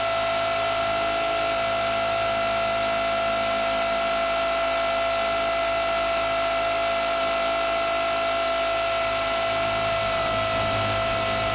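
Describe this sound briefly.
Blade 450 X electric RC helicopter in flight, heard from a camera mounted on it: a steady high whine from the electric motor and gear drive over rotor noise.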